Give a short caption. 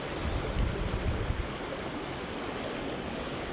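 Rushing creek water, a steady even rush.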